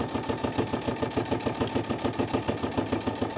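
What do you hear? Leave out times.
Brother Innov-is V5 sewing machine stitching at a fast, even rate through the thicker part of a cushion seam, making a bit of a noise.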